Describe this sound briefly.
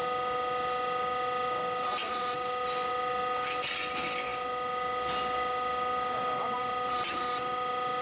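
C-stud roll forming machine running.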